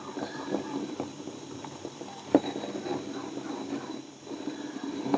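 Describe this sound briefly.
Stone hand quern being turned to grind grain.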